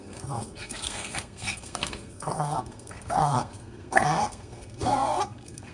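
A dog begging for a treat gives a string of short, wavering yelps, about one a second, starting about two and a half seconds in.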